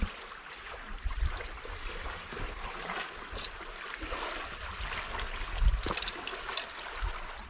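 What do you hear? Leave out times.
River water rushing steadily, with irregular gusts of wind buffeting the microphone.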